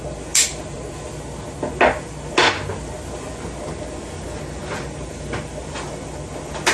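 A handful of sharp clicks and clinks from a hand-held lighter being worked and put down while a tobacco pipe is lit; the loudest comes about two and a half seconds in, with a fainter one near the end.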